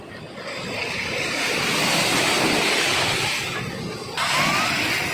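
Ocean surf washing in over a sandy beach, the rush of foaming water swelling to its loudest midway, easing off, then surging again with the next wave. The sound cuts out for a moment just before the end.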